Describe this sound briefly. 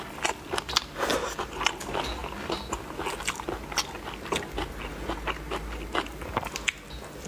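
Close-up eating sounds of raw marinated shrimp being bitten into, peeled and chewed: many quick clicks, smacks and scrapes throughout.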